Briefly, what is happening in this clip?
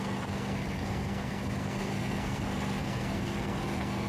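Tow boat's engine running steadily at speed, a constant drone with a strong low hum, over the rush of water and spray.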